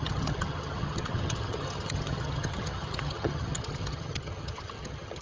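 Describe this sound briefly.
Wind rumbling on the microphone, with scattered sharp clicks and ticks.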